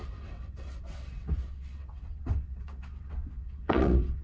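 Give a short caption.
A thin wooden panel being handled and lifted into place: light scuffs and small clicks.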